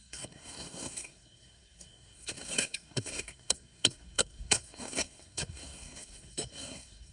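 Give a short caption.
Hard objects clinking and scraping against each other in many sharp, irregular clicks and knocks.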